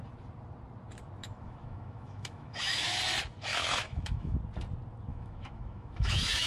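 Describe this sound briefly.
DeWalt cordless drill/driver run in three bursts while backing screws out of a computer's metal chassis.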